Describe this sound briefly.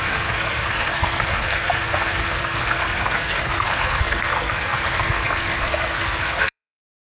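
Small backyard waterfall splashing steadily down a stone wall, with a faint steady hum underneath.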